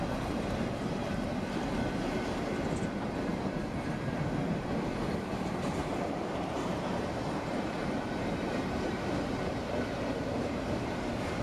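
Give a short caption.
Union Pacific mixed freight train rolling steadily through a grade crossing, its cars rumbling and clicking over the rail joints as the train begins to slow.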